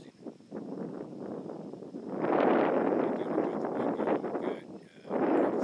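Wind gusting across a Canon Vixia camcorder's built-in microphone: an uneven rushing noise that builds, is loudest about two seconds in, eases, and surges again near the end.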